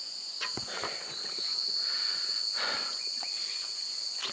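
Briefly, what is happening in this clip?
Insects drone steadily at a high pitch in the bush.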